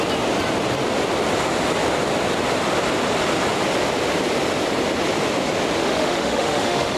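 Sea surf washing up the beach as the tide comes in: a loud, steady rush of water, with wind buffeting the microphone.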